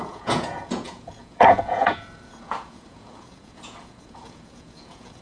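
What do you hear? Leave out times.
Compressed-air spray gun spraying activator over hydrographic film floating on a dip tank.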